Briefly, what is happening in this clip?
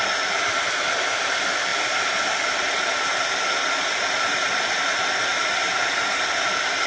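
Handheld craft heat tool blowing hot air onto a wet watercolor painting to dry it: a steady airy hiss with a thin, high, steady whine in it.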